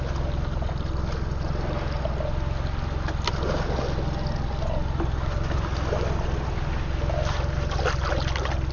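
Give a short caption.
Steady low rumble of wind on the microphone and water slapping against a small boat's hull at sea, with scattered light knocks.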